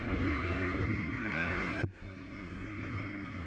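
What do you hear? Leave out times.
Honda CRF250R's single-cylinder four-stroke motocross engine under riding, revving up and falling back again and again as the throttle is opened and closed over the track.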